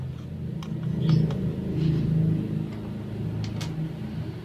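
Low motor rumble with a steady hum, swelling about a second in and easing off near the end, like a vehicle passing. A few light clicks of a tiny metal spoon against a miniature copper pan.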